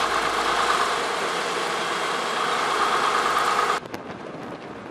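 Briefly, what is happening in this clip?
Road and traffic noise from a moving vehicle.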